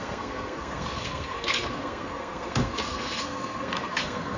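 Metal awning poles knocking and clinking together as they are handled. There are three sharp knocks, the loudest about three seconds in, over a steady background hum.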